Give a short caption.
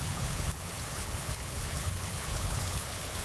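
Steady rain falling on a wet road and roofs, a dense even hiss with a few scattered ticks.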